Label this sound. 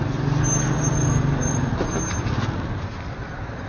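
vehicle engine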